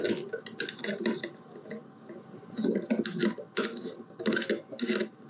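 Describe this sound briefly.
Irregular clicks, taps and light knocks of teleprompter parts being handled and fitted back together.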